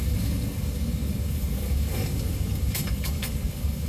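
Car engine running at idle, a steady low rumble heard from inside the car, with a few short clicks about three seconds in.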